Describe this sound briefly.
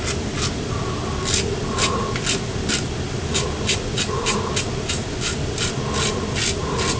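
Safety razor blade cutting stubble through shaving lather: quiet, crackly scraping strokes in quick runs, one short stroke after another.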